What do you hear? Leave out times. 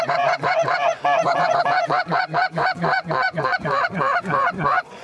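Canada goose calls blown rapidly by hunters.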